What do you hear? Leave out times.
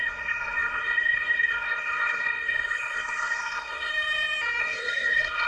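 Emergency vehicle's German two-tone siren, switching back and forth between two notes.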